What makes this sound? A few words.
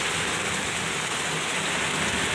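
rain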